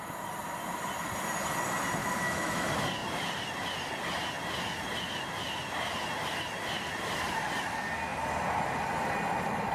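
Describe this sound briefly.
Virgin Class 390 Pendolino electric train passing close at speed.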